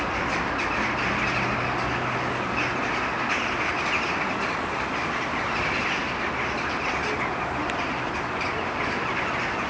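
A large flock of jackdaws calling together at the roost: a dense chatter of many overlapping short calls that grows louder near the end.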